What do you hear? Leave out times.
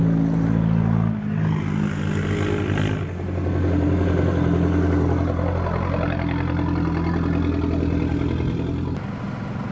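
Four-wheel-drive vehicles driving along a soft sand track, their engines running under load.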